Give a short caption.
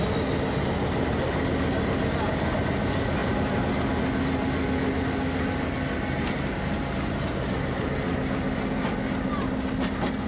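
Diesel-electric locomotive and its express train passing close by: the engine runs with a steady hum, and the coaches' wheels roll on the rails in a continuous, even rumble.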